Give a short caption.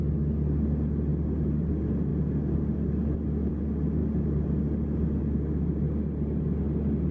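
Steady drone of an Embraer EMB 120 Brasilia's twin turboprop engines and propellers in flight, heard inside the cabin: a loud, even low hum with a few held low tones.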